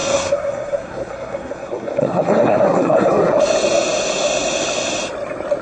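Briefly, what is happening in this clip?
A scuba diver breathing through a regulator underwater, about four slow breaths. Each breath is a hiss from the regulator's demand valve on the inhale and a burst of bubbles on the exhale.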